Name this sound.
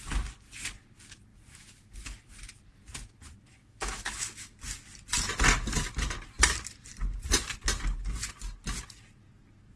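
dough handling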